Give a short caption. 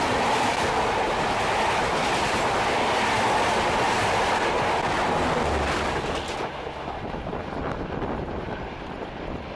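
A double-decker express's coaches rushing past close alongside on the next track, wheels clattering over the rail joints.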